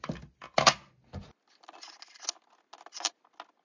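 A power strip being unpacked: its cardboard and plastic packaging rustles and clicks in short irregular sounds, loudest in the first second, followed by a few scattered crackles as the strip and its long plastic cord are handled.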